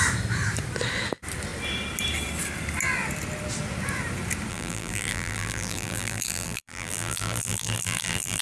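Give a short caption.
Light metallic clicks and taps of a screwdriver and small parts on a scooter carburettor being reassembled by hand.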